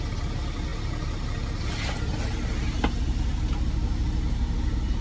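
Steady low rumble inside a BMW X5's cabin, with a single sharp click about three seconds in.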